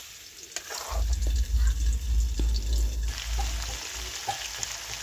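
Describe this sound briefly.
Chicken and potato chunks sizzling in a metal wok while a spatula stirs them, with scattered clicks and scrapes of the spatula against the pan.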